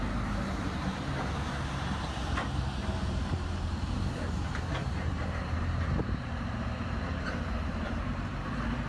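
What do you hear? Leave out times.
Diesel engines of heavy show trucks, Scania tractor units among them, running as they drive slowly past one after another, with horn toots.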